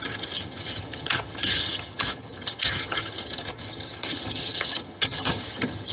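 A sheet of paper being folded and creased by hand on a tabletop: faint rustling and sliding, with a few sharp clicks as the fold is pressed down.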